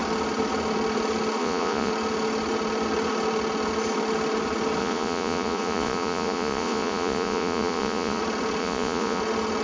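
Film projector running with a steady, even mechanical hum.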